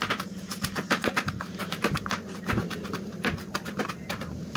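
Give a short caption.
Kitchen knife chopping quickly on a plastic cutting board, a long run of sharp taps, mincing wood ear mushroom, garlic and spring onion.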